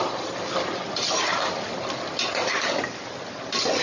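Long metal spoon stirring soya chunks, tomato and onion in an aluminium pressure cooker, scraping against the pot in a few strokes, with two sharp clinks about two and a half seconds in.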